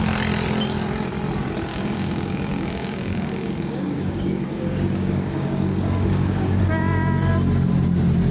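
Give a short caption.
Road traffic: vehicle engines running and passing.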